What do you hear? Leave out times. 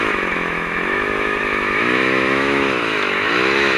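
Small model-airplane engine running, its pitch repeatedly dipping and rising again as the throttle is worked.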